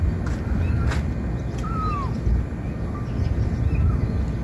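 A kitten mewing faintly a few times out of sight: short, thin calls, the clearest a longer falling mew about one and a half seconds in, over a low rumbling background noise.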